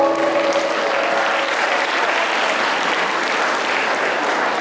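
Audience applauding in a hall, the clapping rising as the choir's final held chord dies away about a second in.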